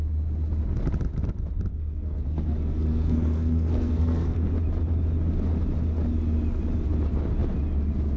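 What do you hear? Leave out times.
Motorcycle engine running at road speed under heavy wind noise on the microphone.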